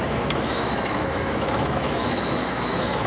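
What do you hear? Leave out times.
Harsh experimental noise piece.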